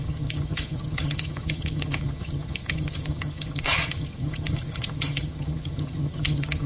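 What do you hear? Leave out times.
Wood logs burning in a fireplace, crackling steadily with many small snaps and four louder pops spread through, over a steady low rumble.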